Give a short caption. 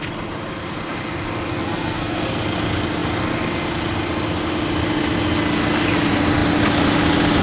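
A motor vehicle's engine drawing steadily nearer, a constant drone with rising hiss that grows louder throughout.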